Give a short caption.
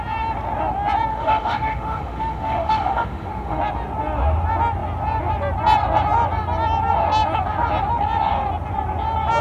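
A large flock of trumpeter swans calling on the water: a continuous chorus of many overlapping calls.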